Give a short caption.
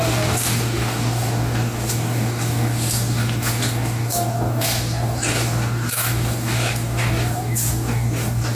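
Eating by hand: chewing and scattered small clicks as rice is picked up with the fingers, over a steady low hum.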